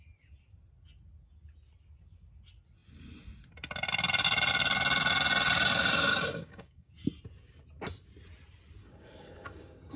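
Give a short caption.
Scattered clicks and knocks from handling a plastic gear-oil bottle at a scooter's gear-case fill hole.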